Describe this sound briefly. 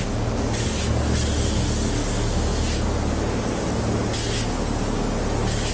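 Plural-component polyurea spray gun hissing as it sprays the coating.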